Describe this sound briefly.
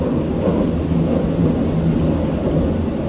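Berlin U-Bahn F79 train standing at an underground platform, its onboard equipment giving a steady hum over a low rumble that echoes in the station.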